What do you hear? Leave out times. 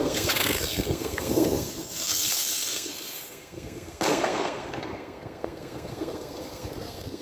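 Close-range New Year's fireworks and burning ground flares: a continuous rushing noise broken by half a dozen sudden loud hissing bursts.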